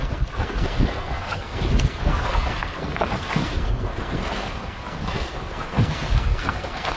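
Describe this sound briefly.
Kayak paddle blades dipping and splashing in choppy sea water with each stroke, over wind buffeting the microphone.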